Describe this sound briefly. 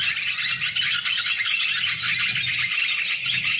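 Dense, steady chorus of high-pitched chirping from tropical forest wildlife, with no single call standing out.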